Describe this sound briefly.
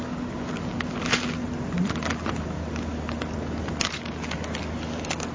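A plastic-foil retort curry pouch crinkling as it is handled and torn open.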